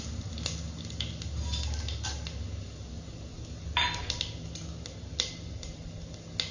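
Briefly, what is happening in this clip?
Metal spoon or spatula clinking and scraping against a cooking pan and utensils, with scattered sharp clinks over a low steady hum.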